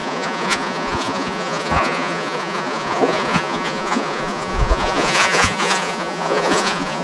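Steady rush of flowing water in a small mountain trout stream, with scattered brief knocks, the loudest a cluster of them about five seconds in.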